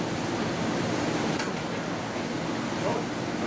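Loud steady room noise, a dense hiss like a running fan or air handler, with indistinct voices in the background.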